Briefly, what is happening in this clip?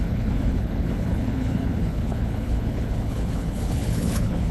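Street traffic noise.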